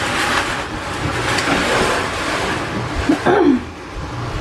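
Water running steadily from a kitchen tap into the sink, a loud even rush that stops about four seconds in.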